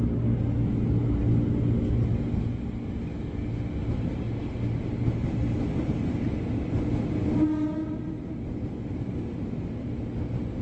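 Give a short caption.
Ex-JR 205 series KRL electric commuter train sounding its horn as it arrives.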